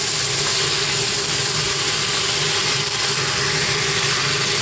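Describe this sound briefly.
Canned whole tomatoes and browned ground beef sizzling in a hot skillet, over the steady hum of a kitchen exhaust fan, with a few light taps of a wooden spoon and can against the pan.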